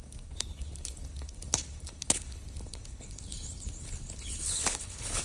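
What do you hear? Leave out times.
Campfire crackling: irregular sharp pops and snaps of burning wood over a steady low rumble.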